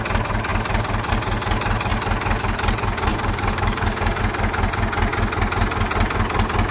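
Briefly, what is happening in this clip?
1972 Fiat 600 tractor's diesel engine idling steadily, with an even, rapid beat of firing pulses.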